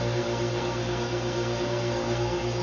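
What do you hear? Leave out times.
Steady electrical mains hum made of several constant tones.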